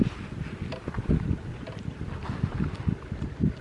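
Wind buffeting the microphone: irregular low rumbles, with two stronger gusts about a quarter second in and near the end.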